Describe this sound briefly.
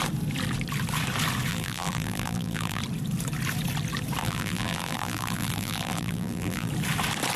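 Crumbly concrete chunks crushed and crumbled by hand, the grit and powder pouring and pattering into water in a basin in repeated gritty surges with scattered small cracks.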